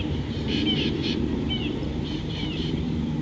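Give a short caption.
Wild birds chirping and calling.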